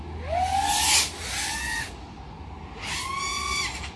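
Orqa Dream X 5-inch FPV quadcopter's brushless motors and propellers whining in throttle bursts: a rising whine about half a second in that is loudest near one second, a shorter burst near two seconds, and another from about three seconds. A steady low hum runs underneath.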